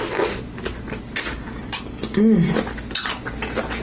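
Close-miked eating of saucy shrimp by hand: a wet sucking on the fingers at the start, then sharp smacking clicks of chewing. A short hummed "mm" comes about halfway through.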